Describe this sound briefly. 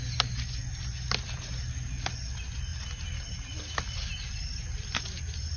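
Insects buzzing steadily in a farm field.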